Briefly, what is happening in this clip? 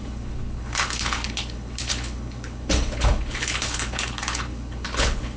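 Plastic bag of raw chicken pieces crinkling and rustling as it is handled, with a few thumps as it is set down.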